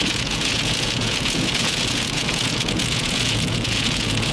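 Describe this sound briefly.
Heavy rain.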